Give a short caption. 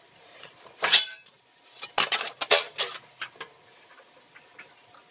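Sheet-metal damper blank being handled and hand-bent at a box and pan brake.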